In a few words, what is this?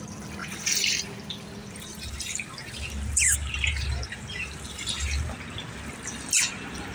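parakeet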